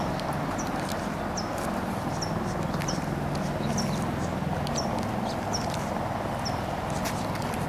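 Footsteps on asphalt at a walking pace, a light tick about every half second over a steady low hum of background noise.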